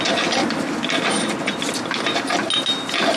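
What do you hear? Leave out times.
Metal clicks, clinks and scrapes of a screw-type brake piston wind-back tool being handled and fitted into a car's front brake caliper, its threaded steel parts knocking together.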